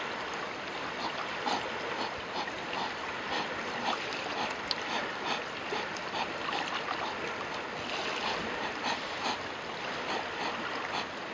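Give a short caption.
Hedgehogs foraging and chewing close up: a run of small clicks and smacks over a steady hiss.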